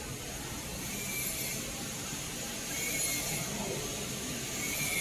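Mask body-making machine running steadily with a continuous mechanical whir, with faint short high whines recurring every second or two.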